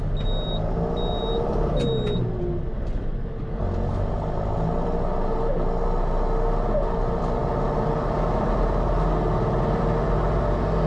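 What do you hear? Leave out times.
John Deere 6230 tractor's four-cylinder turbo diesel engine running as it drives.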